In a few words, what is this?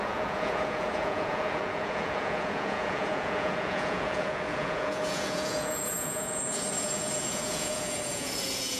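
train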